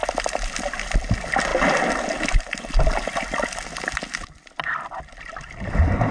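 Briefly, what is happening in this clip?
Underwater sound of divers in the water: gurgling and bubbling water with many sharp ticks and crackles.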